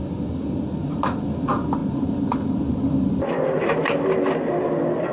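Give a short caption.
Steady road and engine noise inside a moving car, picked up by a dashcam, with a handful of sharp clicks or knocks.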